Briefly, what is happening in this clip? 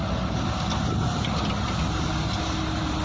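Wheeled excavator's diesel engine running under digging load, with hydraulics working the boom and bucket.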